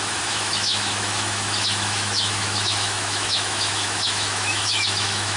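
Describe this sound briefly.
River water flowing steadily.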